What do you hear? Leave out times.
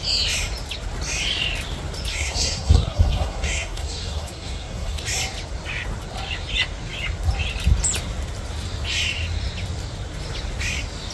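European starlings, adults and brown juveniles, giving short harsh chirping calls over and over.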